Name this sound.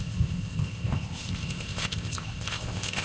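grass rustling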